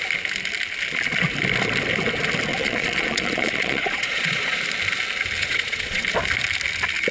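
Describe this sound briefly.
Scuba breathing heard underwater.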